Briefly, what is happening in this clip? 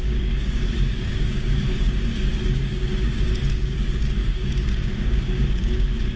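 Light aircraft engine and propeller of a homebuilt Volksplane VP-2 running steadily, heard from inside the cockpit with wind rush.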